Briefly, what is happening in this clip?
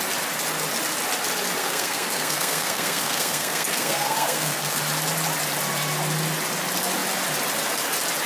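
Steady rain falling on wet concrete and puddles: an even hiss of drops, speckled with small individual splashes.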